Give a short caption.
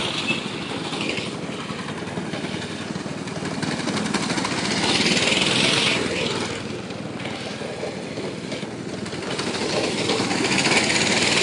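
Go-kart engine running as the kart circles.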